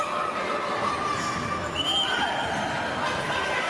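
Futsal players' shoes squeaking on the sports-hall court floor during play, over the echoing noise of the hall and spectators.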